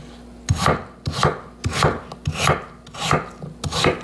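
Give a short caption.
Kitchen knife chopping a raw potato on a wooden cutting board.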